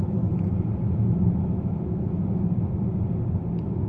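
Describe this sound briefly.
Cabin road and tyre rumble in a Volkswagen ID.4 GTX electric SUV slowing down from motorway speed: a steady low rumble that gradually gets quieter.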